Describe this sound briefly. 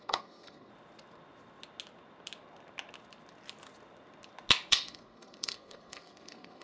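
Irregular clicks, taps and crinkles of a 2.5-inch SanDisk Extreme solid state drive being unpacked from its plastic packaging and handled.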